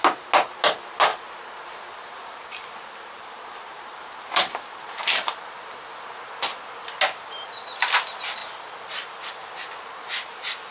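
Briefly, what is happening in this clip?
Sharp knocks and taps from hand work at a wooden wall.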